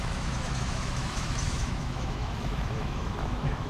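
Road traffic on a rain-wet street: bus and truck engines running with a steady hiss of tyres on wet pavement.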